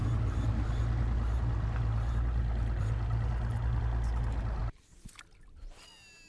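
Boat under way: a steady motor drone with rushing water and wind noise, cutting off abruptly about five seconds in. A faint, high, falling call follows near the end.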